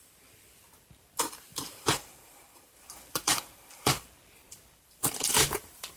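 Bubble wrap crinkling in a string of short bursts as it is handled, starting about a second in; the loudest bursts come near the end.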